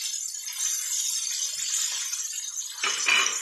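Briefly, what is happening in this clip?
Breaded chicken pieces deep-frying in a pan of oil, a steady high sizzle.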